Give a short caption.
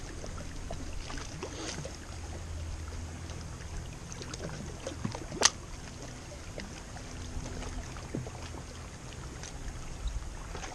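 Small waves lapping against the rocky shore.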